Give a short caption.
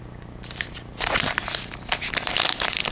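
A couple of light clicks from cards being handled.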